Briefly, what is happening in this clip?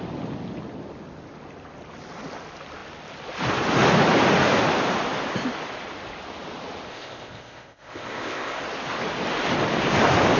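Ocean surf.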